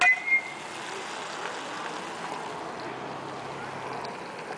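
Metal youth baseball bat hitting a pitched ball with a sharp ping and a brief ring, followed a moment later by a second short, loud sound. After that, only steady outdoor background noise.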